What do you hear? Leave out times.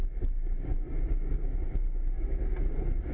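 Yamaha off-road vehicle's engine running at low trail speed, with frequent knocks and rattles as it bumps over rocks and ruts.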